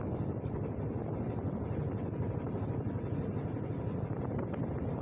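Wind rushing over the microphone of a moving vehicle, a steady low rumble with no breaks.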